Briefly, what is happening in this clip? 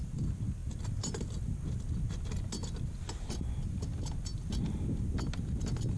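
Wind buffeting the microphone with a low, uneven rumble.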